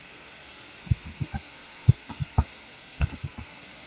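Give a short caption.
Computer keyboard keystrokes: about two dozen soft, irregular taps as the Ctrl+Z undo shortcut is pressed over and over, over a low steady hiss.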